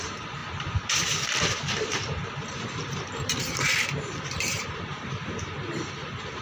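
Short bursts of paper rustling and scuffing as a toddler handles an open notebook on the floor. The loudest burst comes a little over half a second in, with smaller ones up to about four and a half seconds in.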